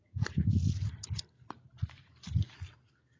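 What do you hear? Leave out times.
Scattered crunches and clicks close to the microphone.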